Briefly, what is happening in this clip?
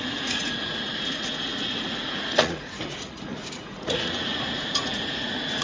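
Electric rebar bending machine bending a steel bar into a triangular stirrup.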